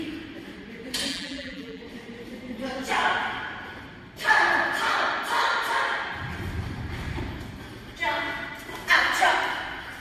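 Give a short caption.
Indistinct voices echoing in a large hall, in several short bursts, with a few thuds.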